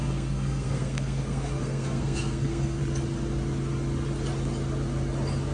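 Steady low mechanical hum with two constant tones, and a faint click about half a second in.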